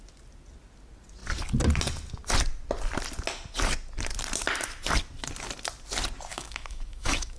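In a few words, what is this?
slime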